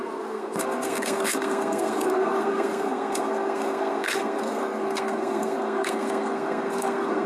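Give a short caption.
A plate scooping sandy soil out of a metal bowl and tipping it out, with a few sharp scrapes and clicks scattered through. A steady hum with one held tone runs underneath.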